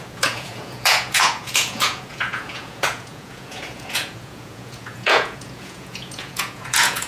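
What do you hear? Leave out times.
Close-up eating sounds of crab legs: shell pieces cracking, meat being picked out and sucked from the shell, and wet mouth smacks.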